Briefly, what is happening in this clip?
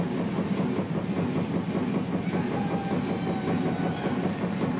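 Jazz drum kit played live in a fast, dense, even pattern of strokes that keeps going without a break.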